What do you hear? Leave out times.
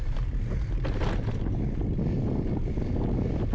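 Mountain bike riding along a dirt trail: a steady low rush of wind on the microphone mixed with tyre noise, and scattered clicks and rattles from the bike.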